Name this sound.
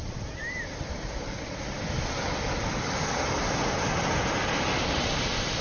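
rushing noise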